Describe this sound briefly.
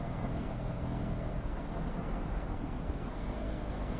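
Yamaha R25's parallel-twin engine running through a Proliner TR1R slip-on exhaust.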